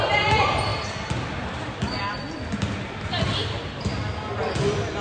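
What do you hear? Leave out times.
Basketball dribbled on a hardwood gym floor during play, with players and spectators calling out and talking.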